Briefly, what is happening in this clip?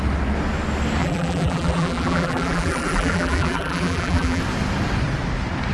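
City road traffic with a heavy vehicle's engine running close by.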